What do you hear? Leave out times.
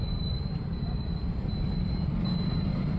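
Wind buffeting the microphone over motorbike engine and road noise while riding.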